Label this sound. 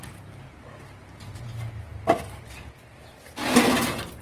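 concrete blocks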